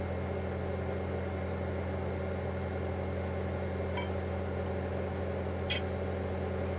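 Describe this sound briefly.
Bobcat compact track loader's diesel engine running steadily, driving the hydraulics of a CPT push system during a cone push.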